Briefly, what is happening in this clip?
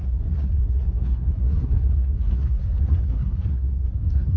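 Steady low rumble of a vehicle driving on a gravel dirt road, heard inside the cabin, with scattered faint clicks from the gravel under the tyres.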